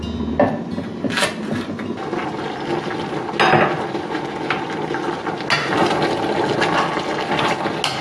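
Stainless steel pot of eolgali (young cabbage) simmering in soybean-paste broth, a steady bubbling hiss, broken by a few sharp clinks and knocks against the pot as it is stirred with a wooden spoon.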